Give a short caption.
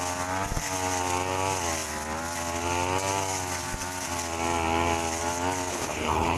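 Two-stroke backpack brush cutter running while slashing undergrowth, its engine note rising and falling over and over as the blade meets and clears the weeds.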